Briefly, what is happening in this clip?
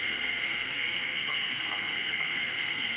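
A dense, steady chorus of calling animals in two high pitch bands, unbroken throughout.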